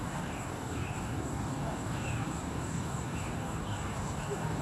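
Early-morning ambience: scattered short bird chirps and a high insect trill pulsing about three times a second, over a steady low rumble.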